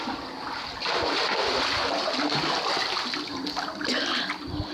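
Water splashing in a swimming pool as a swimmer moves through it, in irregular splashes starting about a second in.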